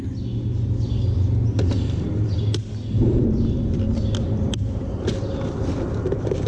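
A steady low rumble, with a few sharp plastic clicks and rattles as a clear plastic tackle box is handled and snapped shut.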